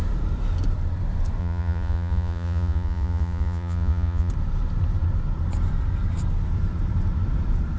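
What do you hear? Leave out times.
Interior sound of an Audi A3 30 TFSI on the move: a steady low engine and road rumble.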